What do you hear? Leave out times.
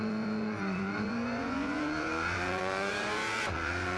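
Sport motorcycle engine launching from a race start and accelerating hard.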